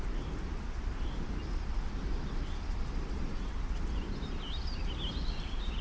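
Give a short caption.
Steady white noise with a deep rumble underneath, mixed with recorded garden birdsong.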